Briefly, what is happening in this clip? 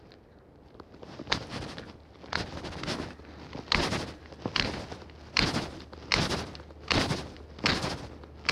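A Zlatoust knife scraped hard down a ferrocerium rod (fire steel) to throw sparks onto tinder.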